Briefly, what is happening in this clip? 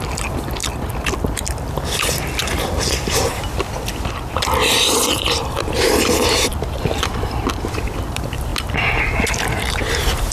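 People eating spicy braised chicken with dried radish greens.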